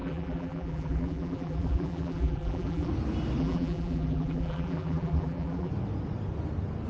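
City street traffic, with a large motor vehicle's engine running close by; the low rumble swells a couple of seconds in.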